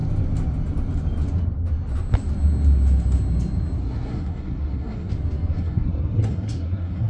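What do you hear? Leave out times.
Scania Higer Fencer F1 Integral battery-electric bus on the move.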